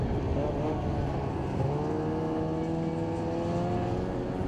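Ski-Doo snowmobile engine running under throttle while riding, with its pitch climbing about two seconds in as it speeds up, over steady track and wind rush.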